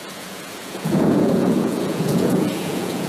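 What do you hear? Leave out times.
Rain falling steadily.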